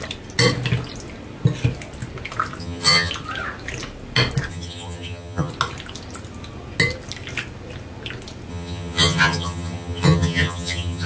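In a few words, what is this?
spoon and bowl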